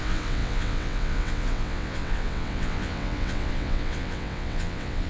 Beitou, Taipei - rainy day
Traffic noise, Sony PCM D50 + Soundman OKM II